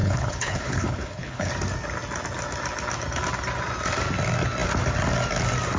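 Electric hand mixer running steadily, its beaters creaming butter and shortening in a glass bowl, with a few sharp knocks of the beaters against the bowl and a thin higher whine joining about three and a half seconds in.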